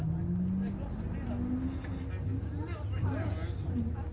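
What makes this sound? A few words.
bus engine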